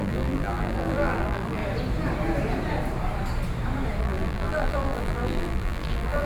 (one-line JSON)
{"title": "橋頭區橋南村, Kaohsiung City - Ciaotou Sugar Refinery", "date": "2014-05-16 14:13:00", "description": "Many tourists, Sitting next to the ice cream shop, Birds", "latitude": "22.75", "longitude": "120.32", "altitude": "19", "timezone": "Asia/Taipei"}